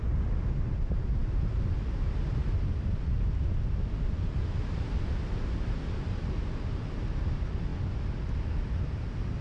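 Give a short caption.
Wind buffeting the microphone.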